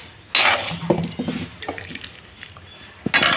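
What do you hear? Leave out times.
A metal ladle clanking against a metal kadhai and a steel serving bowl.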